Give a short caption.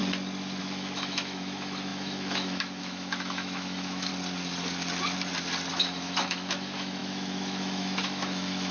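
Mini digger's diesel engine running steadily, its pitch dipping and rising as the hydraulics work the arm and bucket, with scattered knocks and scrapes from the bucket digging turf and dropping soil.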